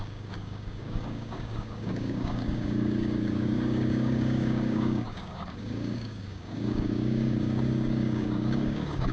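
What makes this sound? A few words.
ATV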